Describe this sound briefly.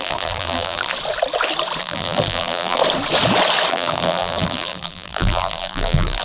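Paddles dipping and splashing in river water, with water trickling off the blades between strokes.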